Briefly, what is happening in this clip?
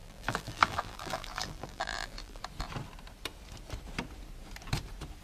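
Hand-fitting a timing belt onto the sprockets and pulleys of a Peugeot 1.6 HDi (DV6) diesel engine: scattered light clicks, taps and rubbing as the belt is worked around the toothed wheels.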